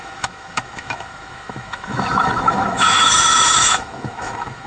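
A scuba diver's breathing heard through the underwater camera housing: a bubbling rumble of exhaled air builds about two seconds in, then the regulator hisses loudly and steadily for about a second on the inhale. Scattered sharp clicks run throughout.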